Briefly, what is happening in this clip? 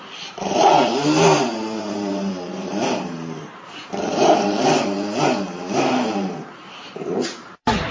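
A small terrier growling in long, wavering snarls, broken by short, louder barks, at a hand teasing its face.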